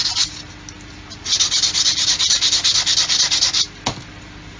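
Sanding stick worked rapidly back and forth on a styrene plastic model wing spar, in two spells of quick strokes with a pause of about a second between, taking material off the spar's corner so it will sit in the wing's groove. A single short knock just after the sanding stops.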